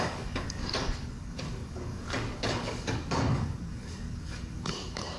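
Hammer striking the aluminium layers of a three-piece racing cylinder head: a few dull knocks as the head is handled on the towelled bench, then five quick sharp taps, about four a second, to break apart the glued layers.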